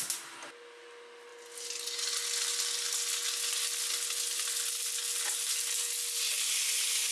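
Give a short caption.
Fish steaks frying in a preheated, oiled cast-iron wok.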